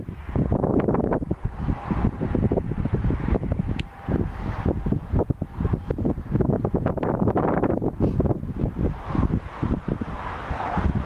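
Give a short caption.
Wind buffeting the microphone in irregular gusts, a rumbling noise that swells and drops throughout.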